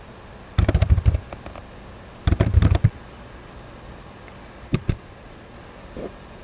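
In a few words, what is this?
computer keyboard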